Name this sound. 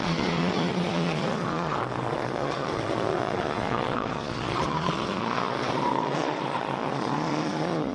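rally car engine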